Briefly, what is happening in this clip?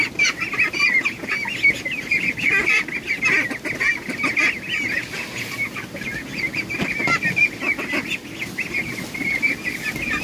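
Farm fowl honking and calling without a break, with a few sharp clicks scattered through.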